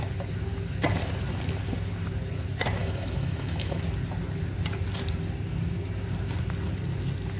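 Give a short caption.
Wet concrete being pushed and levelled with a long-handled squeegee over steel-reinforced forms, with occasional short knocks of the tool, over a steady low hum.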